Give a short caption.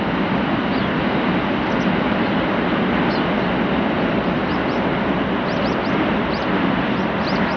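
Steady rumble of a passing vehicle.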